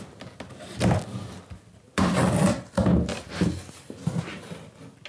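A cardboard box being cut open with a knife and its flaps pulled back: a few short scrapes and rustles of cardboard, the longest and loudest about two seconds in.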